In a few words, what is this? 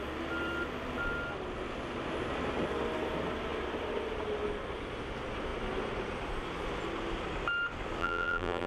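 bulldozer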